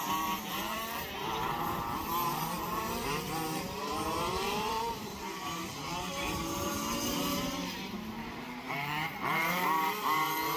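Several 1/5-scale radio-controlled racing trucks' small petrol two-stroke engines, revving up and down as they race, with overlapping rising and falling pitches as they accelerate and back off through the corners.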